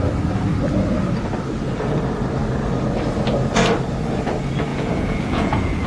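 Steady low rumble of a moving passenger train, heard inside the carriage corridor, with a sharp knock about three and a half seconds in and a few lighter clicks after it.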